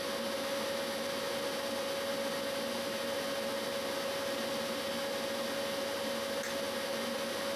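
Steady background hiss with a constant mid-pitched hum tone. About two-thirds of the way through comes a single small click, as the plastic toslink connector is snapped shut over the optical fiber.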